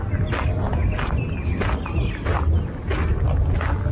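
Footsteps of a person walking at an even pace on a paved park path, about three steps every two seconds, over a steady low rumble.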